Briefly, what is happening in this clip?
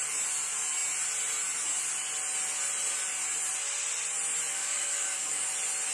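Electric angle grinder grinding a steel knife blank, with a steady high whine from the disc on the metal. The motor's tone wavers and dips slightly as the disc is pressed into the work.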